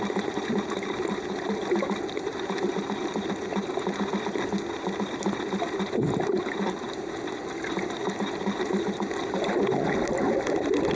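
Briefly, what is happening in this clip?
Steady, muffled engine hum carried through the water, heard from underwater.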